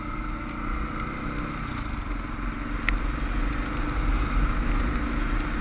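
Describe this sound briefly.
Adventure motorcycle riding on a gravel track, its engine running under a steady wind rumble on the camera's microphone.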